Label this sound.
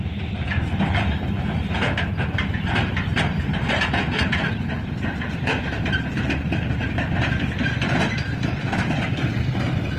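tractor engine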